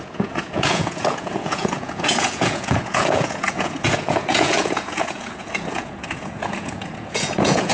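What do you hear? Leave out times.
Steel swords and plate armour clashing in an armoured fight.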